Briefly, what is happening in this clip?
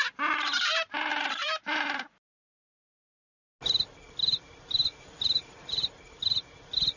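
A sequence of animal calls.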